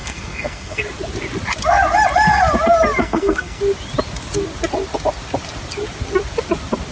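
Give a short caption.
Brakel chickens clucking softly in short scattered notes.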